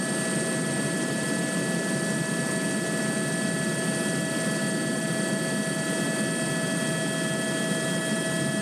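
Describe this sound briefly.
Steady cabin noise of an AS350 Écureuil single-turbine helicopter in cruising flight: a constant rush of rotor and engine noise with several high steady whining tones over it.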